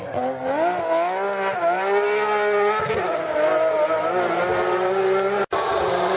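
BMW M3 engine revving up and down under hard driving, with tyres squealing as the car drifts. The sound breaks off for an instant about five and a half seconds in.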